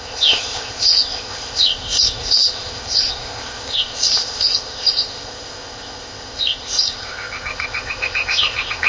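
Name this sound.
birds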